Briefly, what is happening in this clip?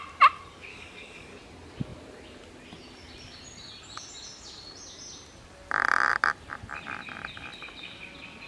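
Runs of hen turkey yelps played on a hunter's hand-held turkey call.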